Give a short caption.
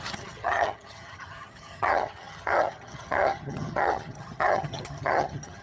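A Rottweiler barking at the protection helper.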